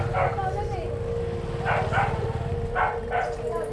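A dog barking, three pairs of quick barks about a second apart, over a steady low rumble and a steady whining tone.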